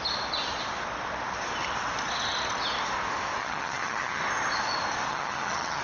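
Several short, high chirps of small birds over a steady hiss of woodland background.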